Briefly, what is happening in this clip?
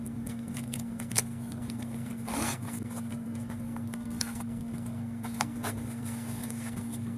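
Plastic pens, markers and scissors clicking and rustling as they are packed into a fabric pencil pouch.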